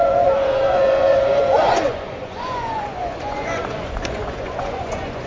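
A steady two-note tone held over ballpark crowd noise, cutting off about one and a half seconds in. After that the crowd murmur carries on more quietly.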